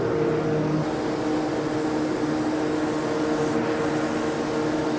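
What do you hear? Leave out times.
HVLP turbine sprayer and spray-booth exhaust fan running with a steady hum.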